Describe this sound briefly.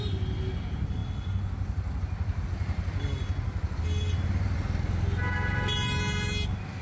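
Auto-rickshaw engine running, heard from inside the passenger cab while driving in traffic.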